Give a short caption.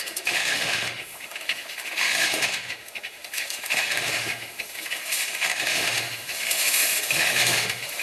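Small electric cement mixer turning a batch of concrete, with gravel and mix rattling and tumbling in the steel drum.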